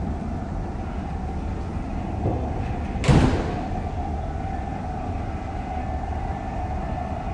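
Steady low hum of the ferry's onboard machinery and ventilation, with a steady mid-pitched tone over it. A door thuds right at the start, and a short, loud rushing noise comes about three seconds in.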